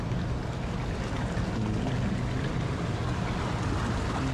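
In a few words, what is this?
running water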